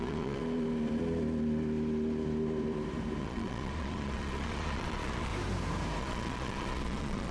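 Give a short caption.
Diesel engine of a parked Scania P360 fire engine running steadily.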